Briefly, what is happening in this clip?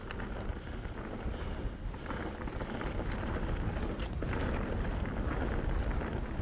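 Wind buffeting a helmet or bar-mounted action camera's microphone, mixed with the rumble of mountain bike tyres rolling over a grassy track.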